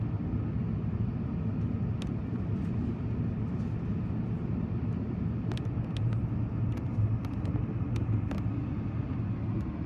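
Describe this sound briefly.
Steady low drone of a Boeing jetliner's engines and rushing air heard inside the passenger cabin during descent.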